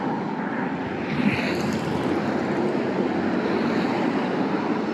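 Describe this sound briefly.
Steady city street traffic: cars and buses passing on a busy road, picked up by a phone's built-in microphone.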